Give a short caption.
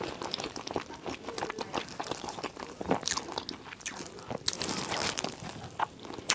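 Biting and chewing crunchy sesame-crusted buns close to the microphone: irregular crisp crunches, several sharp ones standing out, with quieter chewing between.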